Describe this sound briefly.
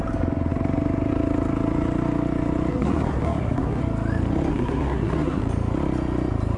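Single-cylinder 450 four-stroke dirt bike engine running at a fairly steady speed under way, with small rises and dips in revs.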